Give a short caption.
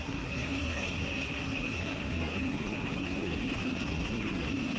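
Siemens Class 700 electric multiple unit pulling away from a station platform, its traction motors' whine rising in pitch as it gathers speed over the wheel and running noise.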